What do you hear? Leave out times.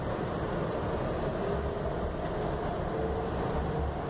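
Running noise of a new metro train heard from inside the passenger car: a steady rush and rumble of wheels and running gear.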